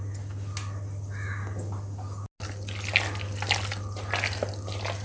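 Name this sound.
food mixing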